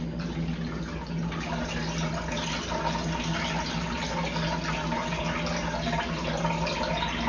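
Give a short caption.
Juice trickling and dripping from a cloth straining bag of blended pineapple and cucumber into a metal bowl, over a steady low hum.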